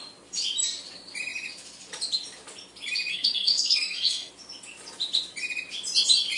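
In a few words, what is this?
finch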